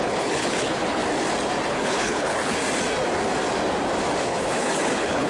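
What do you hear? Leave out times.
CSX freight train's cars rolling past close by: a steady loud rumble of steel wheels on rail, with a quick run of clicks as the wheel sets cross the rail joints.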